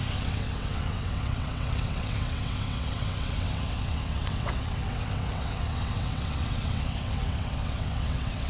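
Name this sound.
hum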